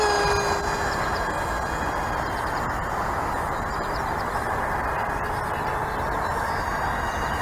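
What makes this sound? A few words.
model airplane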